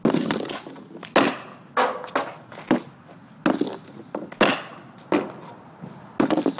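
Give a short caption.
Ice hockey pucks being shot with an Easton 65S hockey stick off a shooting surface: the blade scrapes and taps as it pulls a puck in.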